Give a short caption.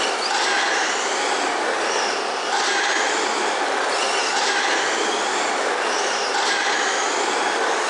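1/10-scale RC racing trucks running laps on a dirt oval.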